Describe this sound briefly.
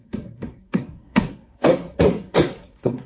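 Kharkiv Forge Russian-style bearded axe hewing green wood on a chopping block.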